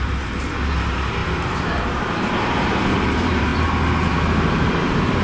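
A steady low rumble with a hiss above it, slowly growing a little louder.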